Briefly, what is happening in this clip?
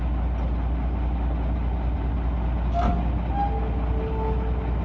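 Mack RD roll-off truck's diesel engine running steadily at idle, a strong low hum.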